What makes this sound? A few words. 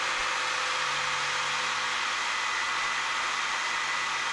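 power drill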